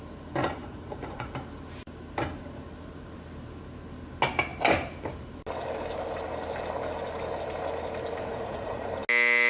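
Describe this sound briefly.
Krups electric egg cooker's done-alarm.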